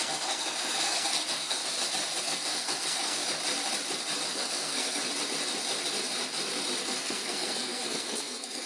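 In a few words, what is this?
blender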